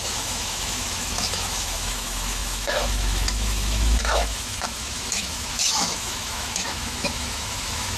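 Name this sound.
frying food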